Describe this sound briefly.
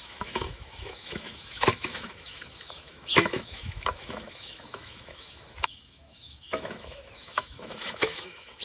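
Small birds chirping.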